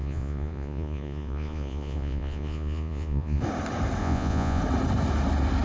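Wind rumbling on the microphone. About two-thirds of the way in, it cuts suddenly to a louder rush of wind and water, with a small motorboat running across the harbour.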